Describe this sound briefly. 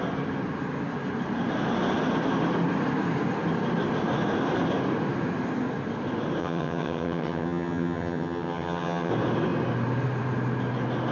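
Heavy mining machinery running with loud, steady machine noise, made of several cut-together clips.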